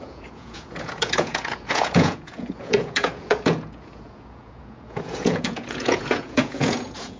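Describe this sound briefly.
Metal hand tools clinking and clattering in irregular bursts, with sharp knocks, while the owner works the bolts joining the engine and transmission from under the Jeep.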